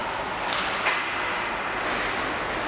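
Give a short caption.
Ice hockey play in an indoor rink: sticks and puck clacking and thudding against the ice and boards, with players and onlookers calling and shouting in drawn-out cries that echo around the hall.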